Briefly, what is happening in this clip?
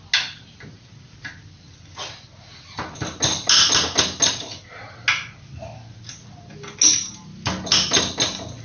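Metal hand tool clicking and clinking on a 12 mm bolt under a motorcycle's frame as the bolt is loosened.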